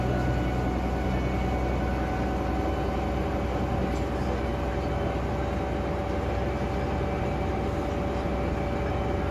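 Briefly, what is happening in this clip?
Six-cylinder Gardner diesel engine of a 1982 Bristol RELL6G single-deck bus, heard from inside the saloon while the bus is under way.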